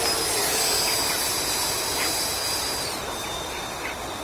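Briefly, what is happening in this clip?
Arrows Hobby BAE Hawk RC jet's electric ducted fan whining in flight, its high tone shifting with throttle and distance.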